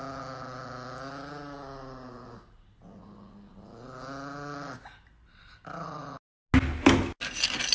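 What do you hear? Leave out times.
Chihuahua growling.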